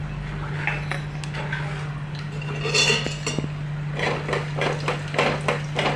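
Dry white dal grains poured into an aluminium pan of tempering cumin and mustard seeds, rattling briefly about three seconds in, followed by a run of small clinks and knocks of utensils against the pan. A steady low hum runs underneath.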